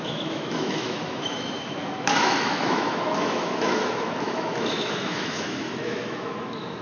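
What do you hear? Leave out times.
Badminton rally echoing in a large gym.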